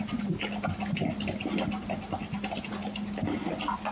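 Bulldog eating wet dog food from a bowl: quiet, irregular wet smacking and licking, over a faint steady hum.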